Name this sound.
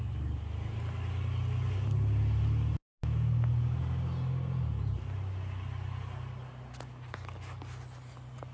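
car engine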